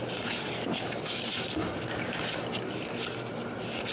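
NBA Hoops trading cards being handled and slid one behind another in the hands: faint rustling and scraping of card stock, with a couple of light clicks about a second and nearly two seconds in.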